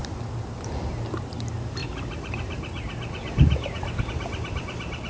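A bird's fast, even trill of rapidly repeated notes, starting about one and a half seconds in and lasting about four seconds, over a steady low rumble, with one dull thump midway.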